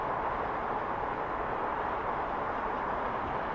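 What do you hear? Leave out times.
GWR Castle class four-cylinder 4-6-0 steam locomotive 7029 Clun Castle working a passenger train under steam, heavy exhaust at the chimney.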